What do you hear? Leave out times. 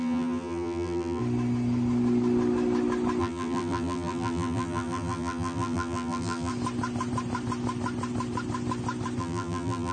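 High-speed N-fold hand towel paper machine running, with the steady multi-tone hum of its Roots vacuum blower.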